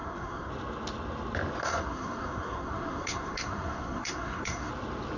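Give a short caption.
Sharp metallic clicks from the action of a Tokyo Marui SAA.45 replica single-action revolver being worked by hand.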